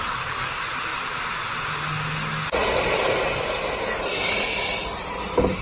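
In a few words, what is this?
hot air gun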